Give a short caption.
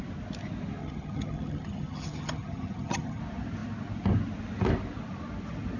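Lens mount adapter being handled on a camera: light metallic clicks.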